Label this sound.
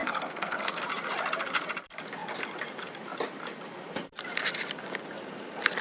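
clicking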